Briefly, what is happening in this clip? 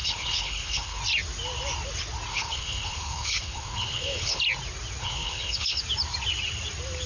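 A night-time animal chorus.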